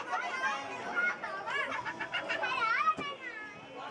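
Children's high-pitched voices talking and calling out over one another, with a single sharp click about three seconds in.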